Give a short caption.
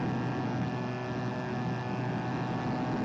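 Brushless electric motor (HeadsUpRC Brushless 480 Plus) and propeller of an RC plane, heard close from on board, running with a steady whine and wind rushing over the microphone.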